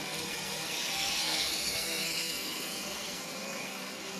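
Model train running along sectional track, its small electric motors whirring and its wheels rolling on the rails: a steady whirring hiss that swells as the cars pass close, then eases off as the train moves away.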